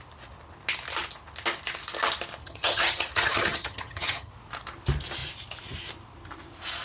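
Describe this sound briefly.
Plastic cellophane wrapper crinkling and tearing as it is peeled off a Sony MiniDisc case.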